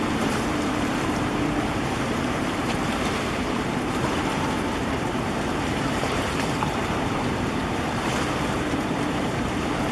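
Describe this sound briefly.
Steady wash of harbour water and wind on the microphone.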